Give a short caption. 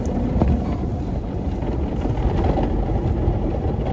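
Automatic tunnel car wash heard from inside the car's cabin.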